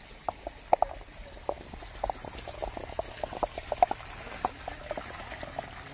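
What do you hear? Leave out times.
A stone pestle grinding mint leaves, onion and garlic in a stone mortar.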